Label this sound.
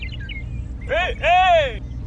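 cow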